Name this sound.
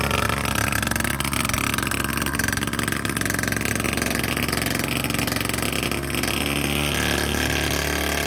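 ATV engine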